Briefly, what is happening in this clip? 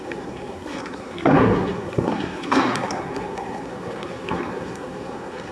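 Strawberry mash and detergent solution poured from a plastic ziplock bag into a glass measuring jug, with the bag rustling in the hands.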